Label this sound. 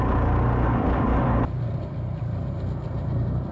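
boat motor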